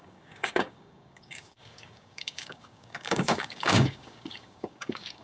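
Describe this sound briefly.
Car door handling and footsteps on asphalt: a string of sharp clunks and knocks.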